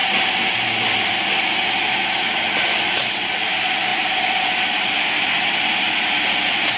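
Continuous dough dividing machine running with a steady whir, with a faint sharp click about every three and a half seconds.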